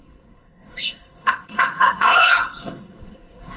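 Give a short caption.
A chicken clucking in quick runs of short calls, broken by a few higher squawks.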